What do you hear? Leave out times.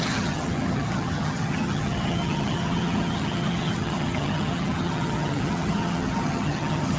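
MTR M-Train electric multiple unit running on the Kwun Tong line: a steady rumble of wheels and motors, with a low hum that fades in and out.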